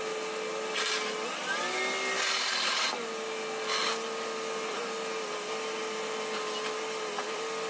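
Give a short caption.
A tree crew's heavy machinery engine running steadily.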